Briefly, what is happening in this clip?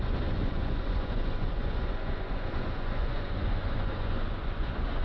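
BMW F800 GS Adventure motorcycle's parallel-twin engine running under way, with wind noise on the onboard microphone.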